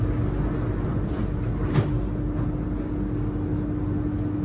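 Alstom Metropolis C830C metro train standing in a tunnel, its onboard equipment giving a steady hum over a low rumble. There is one sharp click about two seconds in.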